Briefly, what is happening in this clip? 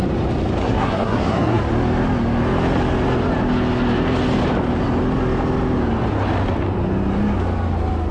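CFMoto 1000 side-by-side's V-twin engine running under load, its pitch rising and falling with the throttle.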